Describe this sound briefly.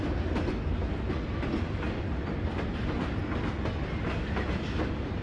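Freight cars of a long freight train rolling slowly over a grade crossing.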